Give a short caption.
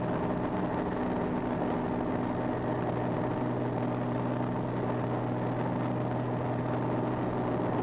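Engine and propeller of a small single-engine aeroplane running at a steady speed, heard from inside the cockpit: an even drone of engine tones that doesn't change in pitch or loudness.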